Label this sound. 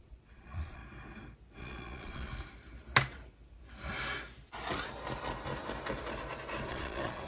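heat gun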